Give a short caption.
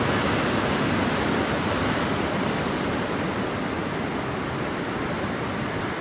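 Sea surf washing in over rocks and sand, a continuous rush of water.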